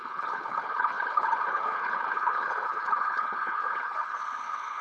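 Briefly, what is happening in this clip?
Scuba diver breathing through a regulator underwater.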